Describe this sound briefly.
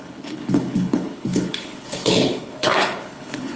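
Small clicks and scrapes of a precision screwdriver fastening a screw in a TS100 soldering iron's metal case.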